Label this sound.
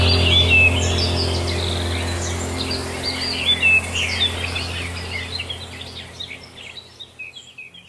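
birds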